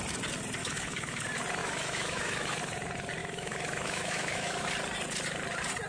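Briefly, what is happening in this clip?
Off-road go-kart's small engine running steadily while the kart drives along a dirt trail, with heavy wind rush on the microphone.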